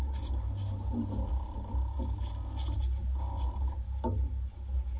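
A loud, steady low rumble aboard a small fishing boat, with a few short knocks and clatters on deck, the sharpest about four seconds in.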